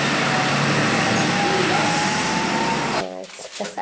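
Steady outdoor background noise, a rushing hiss with a low hum, which cuts off abruptly about three seconds in. A person's voice follows in a quieter room.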